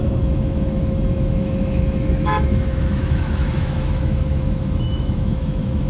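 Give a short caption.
Steady road and engine noise inside a Maruti Suzuki Alto's cabin in city traffic, with two short car-horn toots.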